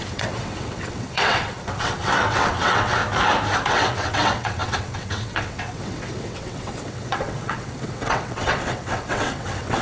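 A single sharp knock about one and a half seconds in as the level is set down on a steel standing seam roof panel. Then scratchy rubbing strokes of a marker drawn along the level across the metal panel, in two spells with a pause between.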